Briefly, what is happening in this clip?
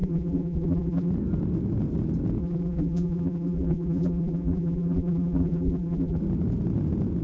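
Cabin noise of a Boeing 737 jet airliner climbing after take-off: a steady, loud, low roar of the jet engines and rushing air, heard from inside the cabin.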